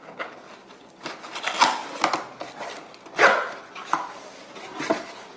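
Cardboard box handled and its tuck flap pulled open: scraping, rustling and knocks, loudest about one and a half seconds in and again about three and a half seconds in.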